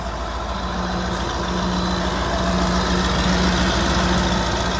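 Steady drone of a large vehicle's engine running, with a low hum and a steady tone that grows slightly louder.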